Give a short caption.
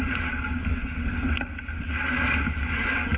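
Wind rumbling on a cyclist's action camera while riding a cyclocross bike, with the bike rattling and clicking over bumpy grass and path.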